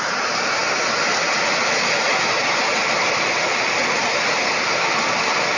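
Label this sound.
rain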